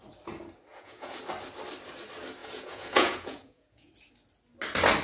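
Packaging being cut open with scissors and handled: irregular rustling and scraping of plastic and cardboard, with louder sharp noises about three seconds in and again about five seconds in.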